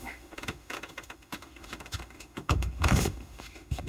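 An RV's outside kitchen hatch being swung down and shut: light rattles and clicks of the hatch being handled, then a loud thud as it closes, about three seconds in.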